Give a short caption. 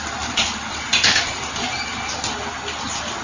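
Mustard seeds, cumin, dry red chillies and curry leaves sizzling in hot oil in a non-stick kadai, with scattered sharp pops and crackles as the seeds splutter.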